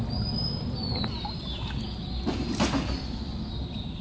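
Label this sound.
water splashing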